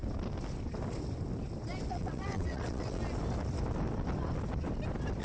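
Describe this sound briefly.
Wind buffeting the microphone over open sea, with water splashing as swimmers haul themselves onto an inflatable banana boat.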